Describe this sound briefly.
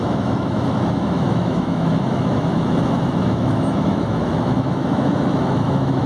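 City transit bus driving, heard from inside the passenger cabin: steady engine hum and road noise.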